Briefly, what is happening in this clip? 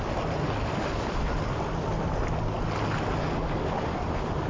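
Outboard engines of fast passing boats, including a Midnight Express center console on five Mercury 400R outboards, running at speed.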